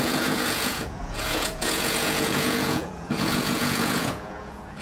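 Cordless reciprocating saw running at the edge of a car's wheel arch, a steady buzzing rattle of the reciprocating blade. The trigger is released briefly about a second in, near the middle, and for a longer pause near the end.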